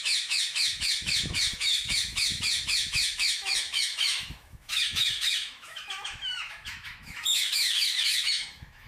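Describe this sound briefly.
Alexandrine and ring-necked parakeets squawking.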